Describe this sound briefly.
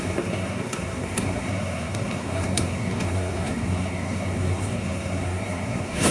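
Small precision screwdriver turning a screw into a plastic chassis mount, with a few faint clicks over a steady background hum.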